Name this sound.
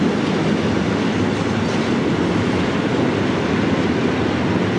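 freight train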